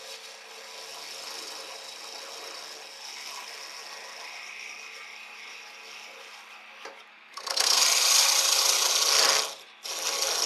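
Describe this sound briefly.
Wood lathe spinning a cherry chair rung while a turning tool cuts a chamfer at the tenon shoulder.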